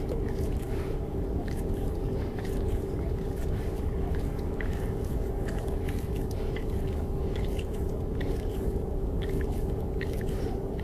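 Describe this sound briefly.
Designed soundtrack: a steady droning hum holding two tones.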